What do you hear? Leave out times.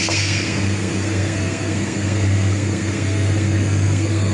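Mercedes-Benz Actros 4043 logging truck's diesel engine idling steadily.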